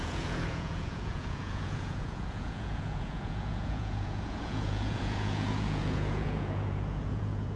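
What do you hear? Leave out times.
Road traffic: motor vehicles passing close by, with a steady engine rumble and swells as each goes past.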